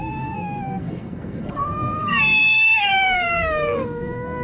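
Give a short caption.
Two tomcats caterwauling in a standoff before a fight.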